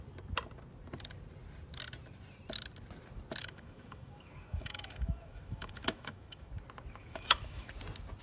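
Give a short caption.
Worm-drive hose clamp on a cone air filter being tightened with a hand screwdriver: a string of irregular metallic clicks and scrapes.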